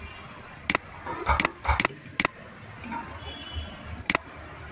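Computer mouse clicking: five sharp single clicks at uneven intervals, three of them close together around one and a half seconds in.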